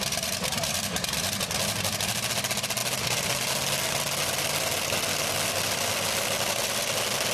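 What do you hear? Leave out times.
V8 engine of a modified-class pulling tractor idling loudly and steadily on open exhaust.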